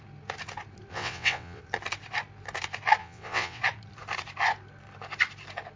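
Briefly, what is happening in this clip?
Kitchen knife cutting a green bell pepper on a plastic cutting board.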